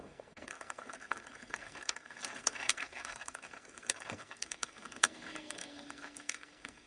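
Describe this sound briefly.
Small screwdriver working M3 bolts on a plastic model excavator's slew ring, tightening them up: a quick, light run of metal-on-plastic clicks and ticks, with a few sharper clicks.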